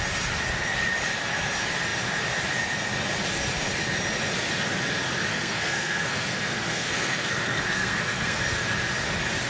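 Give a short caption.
Lockheed C-5 Galaxy's four turbofan engines at take-off power as it passes and climbs away: a high turbine whine that drops in pitch as it goes by, over steady jet noise.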